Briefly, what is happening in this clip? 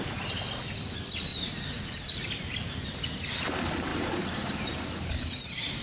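Outdoor bird chorus: many short high chirps and calls from several birds, continuing steadily.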